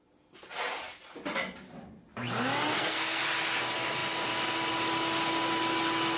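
A few knocks and scrapes of the shop vac being handled, then about two seconds in its motor switches on, spinning up with a rising whine and settling into a steady loud whine and rush of air. The vac is running without its filter.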